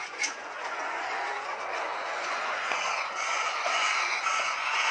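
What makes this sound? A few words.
chicken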